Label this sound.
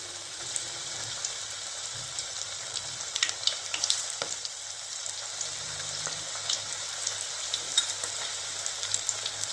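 deep frying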